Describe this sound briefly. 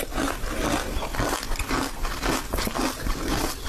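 Hard ice cubes coated in matcha powder being bitten and chewed, a quick, irregular run of sharp crunches.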